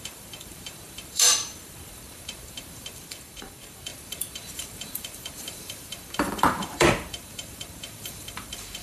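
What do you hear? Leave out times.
Tabletop handling noises from utensils and food being moved around: a few isolated sharp clicks and taps.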